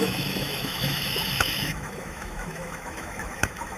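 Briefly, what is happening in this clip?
Scuba diver breathing through a regulator, heard underwater.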